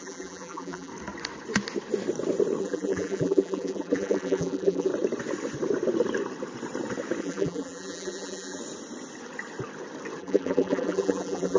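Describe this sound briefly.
Scuba regulator exhaust bubbles heard underwater.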